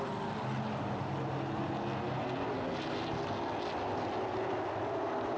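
Pro Late Model stock cars running on the oval track, a steady, loud engine drone with no letup.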